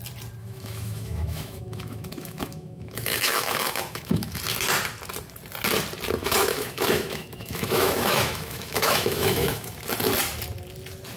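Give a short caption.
Plastic shipping packaging being torn and unwrapped by hand.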